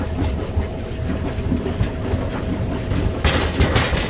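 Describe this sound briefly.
Sailing yacht's engine running steadily at low revs as the boat motors slowly out of its berth.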